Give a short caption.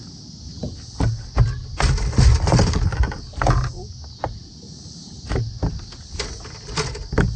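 Knocks and thumps on a bass boat's deck as an angler moves about and works the rod, over a low steady hum.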